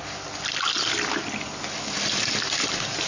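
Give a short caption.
Red-dyed vinegar poured through a plastic funnel into a bottle of baking soda, splashing and trickling.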